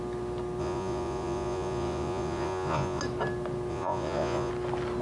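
A steady hum, with a few light metal clicks a little past halfway as the deadbolt's metal mounting plate and its parts are handled against the door.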